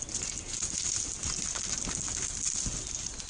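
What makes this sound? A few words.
animal footsteps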